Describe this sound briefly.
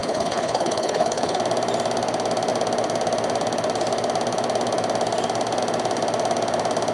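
Film projector running steadily: a continuous mechanical whirr and rattle from its film-advance mechanism.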